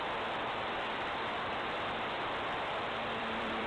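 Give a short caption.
Radio-control model airplane's motor and propeller, heard close from the plane's onboard camera. It is throttled up in a string of short bursts with a whine that rises and falls, cutting back between them.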